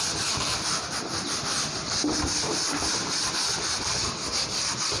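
An eraser wiping a marker whiteboard, rubbed back and forth in quick repeated strokes that make a rhythmic scrubbing swish.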